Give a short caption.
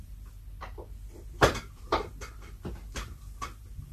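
Light, irregular clicks and knocks of the cooling unit's metal mounting brackets being pushed onto an inverter's heat-sink fins and secured with side screws by hand.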